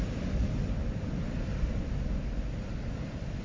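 Sea surf breaking against volcanic lava rocks, with a wave crashing near the start and a steady loud rush of water after it, and wind rumbling on the microphone.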